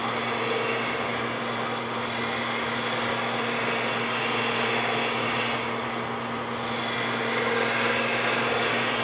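Wood lathe running with a scraper held against a spinning walnut sphere: a steady scraping hiss over the lathe's motor hum. The scraper is shaving down high points to bring the sphere round, and the scraping lightens briefly around the middle.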